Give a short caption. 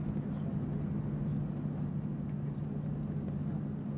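Cabin noise inside an Airbus A319 taxiing: the jet engines at low power giving a steady low hum with no change.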